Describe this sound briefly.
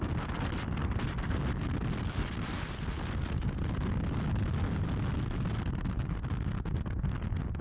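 Loud, steady wind buffeting on the microphone of a phone filming from a moving motorcycle at highway speed, over the rush of the ride.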